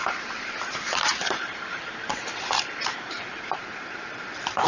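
Folded paper instruction leaflet rustling as it is unfolded and handled: scattered soft crinkles and taps, one louder crinkle about a second in and busier handling near the end.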